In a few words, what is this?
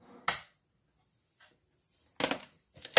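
kitchen handling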